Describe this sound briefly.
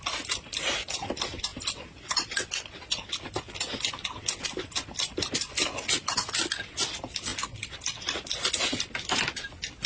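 Close-miked eating sounds: wet slurping and sucking from glass cups and chewing, with small clicks of chopsticks and dishes.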